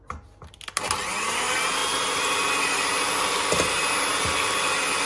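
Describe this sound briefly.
Sugar poured onto eggs in a stainless steel bowl.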